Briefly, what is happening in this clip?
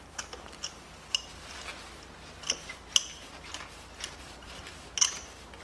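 Irregular metal clicks and taps of a spark plug socket, extension and ratchet working in the plug wells of a Toyota 1MZ-FE V6 as the spark plugs are taken out, over a faint low hum.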